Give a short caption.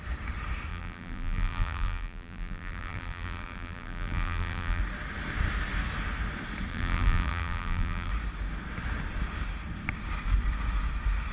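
Skis sliding and scraping over packed snow on a downhill run.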